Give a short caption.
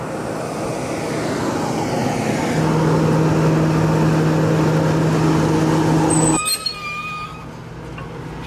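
Diesel engine of a school bus running, growing louder with a steady low hum.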